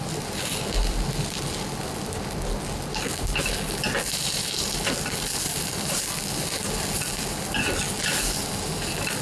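Eggplant slices sizzling in olive oil in a nonstick frying pan over high heat, with short clicks of metal tongs against the pan as the slices are turned. The sizzle grows louder about three and a half seconds in.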